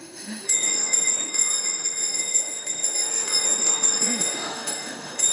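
A mechanical alarm-clock-type bell ringing continuously with a fast rattling strike. It starts suddenly about a second in, breaks off for a moment near the end, rings again briefly and stops.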